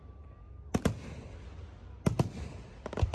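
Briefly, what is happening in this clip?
Aerial firework shells bursting, one sharp boom after another at an uneven pace, each trailing a rolling echo.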